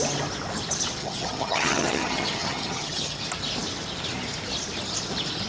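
Water bubbling and lapping around a greater one-horned rhinoceros's submerged muzzle, with a brief louder splash about one and a half seconds in as it lifts its nostrils out of the water.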